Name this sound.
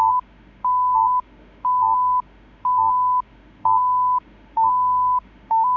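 pulse oximeter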